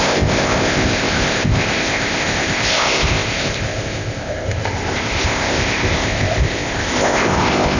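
Small waves breaking and washing up a sandy shore. The wash swells about two and a half seconds in and is loudest near the end as a wave breaks.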